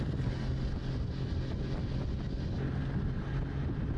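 Snowmobile engine running steadily as it tows a sled over snow, a continuous low drone, with heavy wind noise on the microphone.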